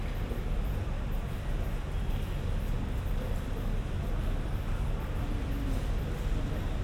Soundscapes > Urban
Entrance to shopping centre
Standing at the entrance to the Marlands Shopping Centre in Southampton. Nice bit of reverb from the hallway on the standard set of street sounds.
UK, Southampton, commercial, mall, centre, Marlands, shopping